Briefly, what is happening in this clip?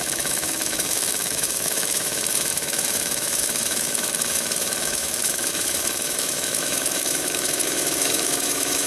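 Marten & Howes twin-cylinder model steam engine running on steam, with a steady high hiss of steam.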